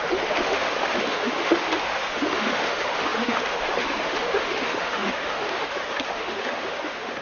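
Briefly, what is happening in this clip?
Running water of a small stream, a steady rushing with fine splashing, fading out slowly.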